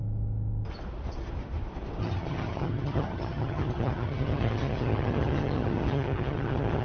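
Tow vehicle's engine droning steadily, heard from inside the cabin; a little over half a second in, the sound switches to outside the vehicle: tyres rolling over a rocky gravel track, a loud, rattly rumble.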